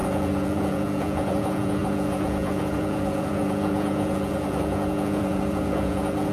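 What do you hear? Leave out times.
Candy CS1292D3 front-loading washing machine turning its drum during the pre-wash: a steady hum from the belt-driven motor with several held tones, and the wet load tumbling.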